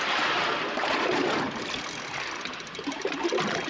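Water sloshing and rushing against the hull of a boat at sea, mixed with wind noise, loudest in the first second and a half. A few short, muffled voice sounds come in around the middle and near the end.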